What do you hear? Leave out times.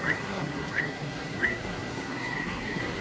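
Outdoor ambience with small birds chirping in several short runs of sharp calls over a steady hiss.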